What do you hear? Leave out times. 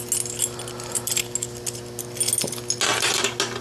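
A ring of keys jangling as a key is worked into the lock of a diamond-plate aluminium lockbox.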